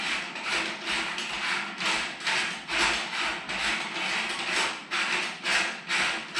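Threaded camera adapter being unscrewed by hand from a telescope adapter ring: a repeated rasping scrape of the threads, about two twists a second, that stops shortly before the end.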